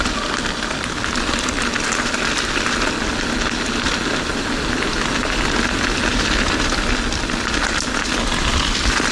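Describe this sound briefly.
Mountain bike rolling downhill: steady tyre noise with many small clicks and rattles from the bike, under a low wind rumble on the microphone.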